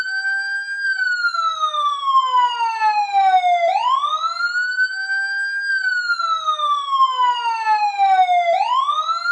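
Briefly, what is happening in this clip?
Emergency vehicle siren wailing up close: each cycle rises quickly, holds briefly at the top.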